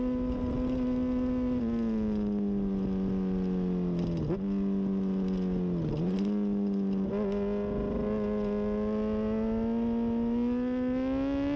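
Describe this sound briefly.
2006 Honda CBR1000RR's inline-four engine running hard on track, its pitch climbing slowly under throttle and dropping back as the rider rolls off between corners.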